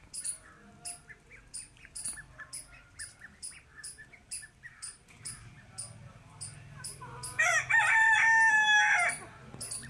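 A rooster crows once, loudly, for about two seconds a little past halfway through. Under it a short high chirp repeats about twice a second throughout.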